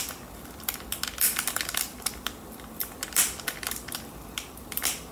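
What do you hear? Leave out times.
Foil booster-pack wrapper crinkling and crackling in irregular sharp bursts as it is pulled and worked at to tear it open.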